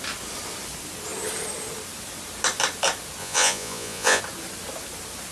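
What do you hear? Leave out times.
Small screwdriver working the tiny screws of a motherboard's M.2 heatsink cover.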